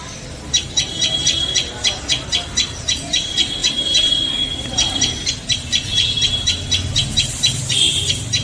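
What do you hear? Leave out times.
Common tailorbird chirping: a rapid, steady run of high, sharp notes over a low background rumble.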